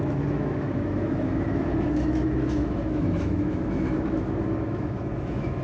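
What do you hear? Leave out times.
Mercedes-Benz Citaro facelift city bus's engine running steadily at idle while standing at a stop.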